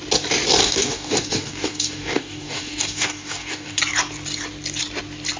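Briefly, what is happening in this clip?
Close-up chewing of crushed ice.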